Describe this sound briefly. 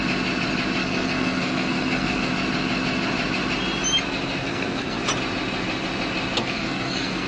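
Caterpillar D11 bulldozer's diesel engine running steadily.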